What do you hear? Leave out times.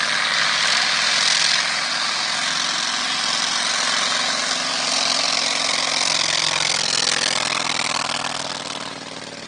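Single-engine propeller airplane at full power on its takeoff run along a grass strip.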